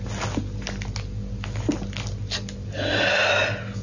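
A woman holding back a sneeze with a finger under her nose: quiet breathing with a few faint clicks, then one short, noisy breath through the nose about three seconds in.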